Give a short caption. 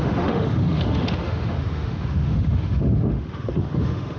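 A vehicle's engine running steadily under a heavy rush of wind noise on the microphone while driving along a wet road in a storm.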